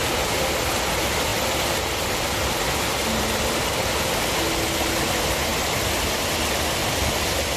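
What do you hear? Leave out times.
Small waterfalls and a cascading mountain stream rushing steadily over mossy rocks.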